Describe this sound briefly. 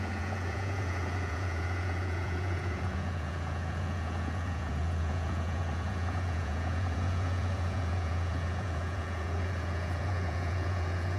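Mitsubishi BD2F bulldozer's diesel engine running steadily with a low drone.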